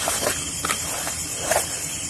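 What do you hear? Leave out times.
Hands plucking and rubbing hair off a wet goat's skin on a woven sack, giving short rasping strokes.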